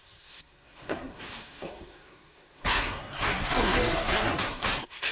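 Knocks and clatter of work inside a steel shipping container. From about two and a half seconds in to past five there is a loud stretch of continuous rattling, made of many small impacts.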